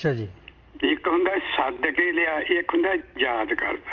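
A man's voice talking, thin and narrow in tone as if carried over a phone or remote call line, with a short pause near the start.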